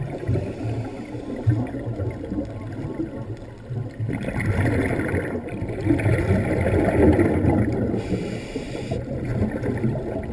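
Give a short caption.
Muffled underwater sound of scuba divers breathing.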